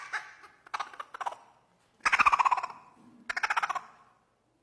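Squirrel game call imitating a squirrel's chattering bark: four short bursts of rapid pulsing chatter, the third the loudest and dropping in pitch.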